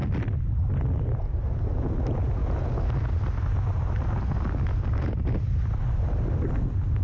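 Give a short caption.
Wind buffeting a helmet-mounted camera's microphone during a tandem parachute descent: a loud, steady rush with heavy low rumble.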